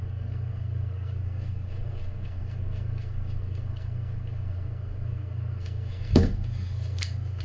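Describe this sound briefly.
Small metallic clicks and ticks of a mini screwdriver and parts being worked on a Mitchell 300 spinning reel.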